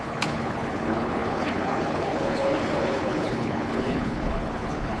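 Steady machinery noise with a low steady hum and a few faint clicks.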